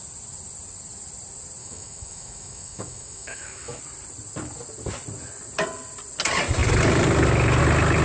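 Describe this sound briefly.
Kubota L3800 tractor's three-cylinder diesel engine: a few clicks.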